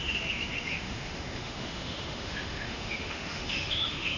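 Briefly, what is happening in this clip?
Small birds chirping and twittering.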